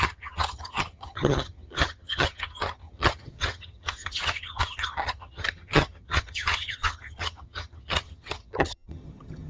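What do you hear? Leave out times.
Close-miked crunching of ice being bitten and chewed: dense runs of sharp cracks and crackles.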